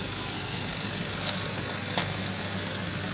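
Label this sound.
river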